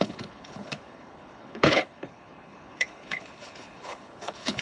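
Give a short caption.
Cardboard box and its packing being handled while it is unpacked by hand: scattered short knocks, taps and rustles of cardboard and plastic wrap.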